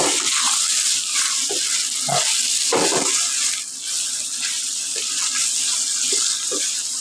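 Whole moong daal with freshly added yogurt sizzling in a pan, with a steady frying hiss, while a spoon stirs it and knocks and scrapes against the pan several times.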